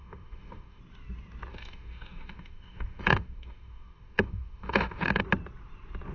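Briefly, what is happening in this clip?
Irregular clicks, knocks and rubbing of an action camera being handled and carried on foot, over a low steady rumble.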